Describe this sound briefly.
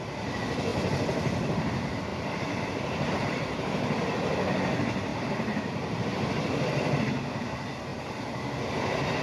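A Class 66 diesel freight locomotive.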